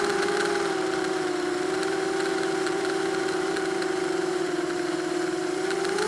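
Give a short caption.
Small FPV drone's electric motors and propellers whining, heard through its onboard camera.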